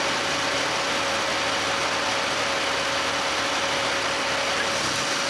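Turbocharged Jeep TJ 4.0 inline-six idling steadily, with a misfire on cylinder four.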